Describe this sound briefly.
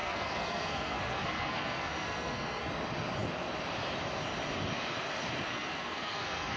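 Boeing 737-300's CFM56-3 turbofan engines at taxi power.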